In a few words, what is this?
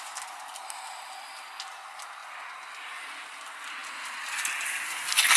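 ambient noise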